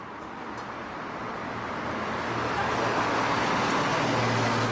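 A motor vehicle on the road coming closer: its tyre and engine noise grows louder over the first three seconds, then holds loud with a low, steady engine hum.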